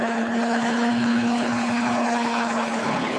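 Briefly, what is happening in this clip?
Diesel pickup truck engine at full throttle while pulling a sled, with a steady high engine note.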